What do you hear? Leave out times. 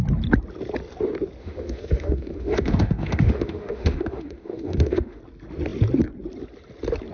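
Water splashing and sloshing, with wind buffeting the microphone, in uneven loud bursts.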